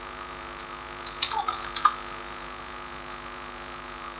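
Steady electrical mains hum with its stacked overtones, picked up by the recording microphone. A few faint short sounds come about one and a half to two seconds in.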